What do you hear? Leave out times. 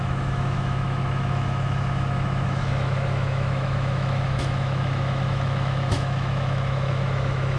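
Aerial lift's engine idling steadily, with a few light knocks.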